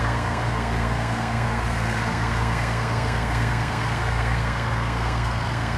Tractor mowing the fields
A tractor is passing by the microphone multiple times mowing a big field.
Recorded in a farmhouse in Gasel, Switzerland.
countryside, pasture, rural, grazing, agriculture, soundscape, ambient, field, ambiance, ambience, tractor, estate, farmland, recording, atmosphere, farming-land, farming, meadow-land, meadow, landscape, country, agricultural, fieldrecording, meadowland, land, field-recording